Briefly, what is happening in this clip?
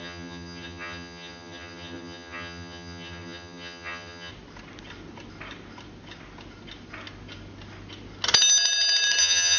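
Vintage Junghans wind-up alarm clock ticking faintly.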